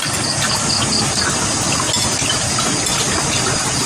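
Night insects trilling steadily in the background, with scattered light clicks and clinks of a spoon and dishes.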